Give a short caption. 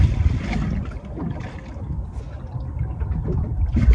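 Wind buffeting the microphone on an open boat deck, with water lapping against the hull.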